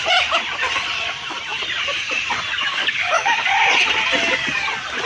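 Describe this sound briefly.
A large flock of young chickens feeding, with many birds clucking and peeping over one another in a continuous chatter, and a few sharp taps.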